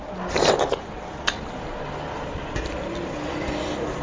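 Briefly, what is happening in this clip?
Wet eating sounds as fingers wipe the last gravy off a stainless-steel plate.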